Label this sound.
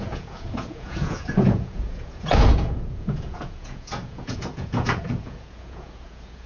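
car door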